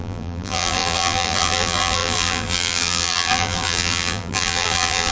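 Wire whisk scraping against the bottom of a cast-iron skillet as chickpea flour is whisked into hot oil and coconut cream to make a roux. The scraping starts about half a second in and carries on steadily, with a short break near the end.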